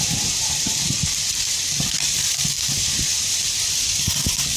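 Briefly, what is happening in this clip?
Meat skewers sizzling over glowing wood embers: a steady hiss with irregular sharp pops and crackles, now and then a louder pop.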